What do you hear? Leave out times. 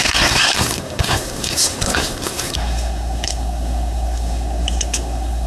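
Dough whisk stirring sticky bread dough in a wooden bowl.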